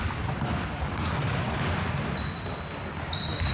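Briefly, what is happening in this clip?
A basketball bouncing on a sports hall floor with players' running footsteps, the thuds echoing in a large hall.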